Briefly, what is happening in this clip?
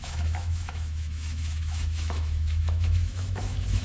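Small paint roller rolled back and forth over a plastered wall with wet paint, a rough rubbing sound in repeated strokes.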